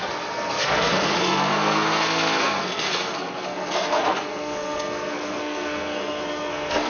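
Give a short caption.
Concrete block making machine running through a moulding cycle.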